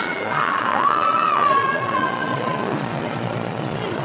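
Riders screaming and shouting together on a swinging pirate-ship ride, with one long, held scream from about a second in that slowly drops in pitch.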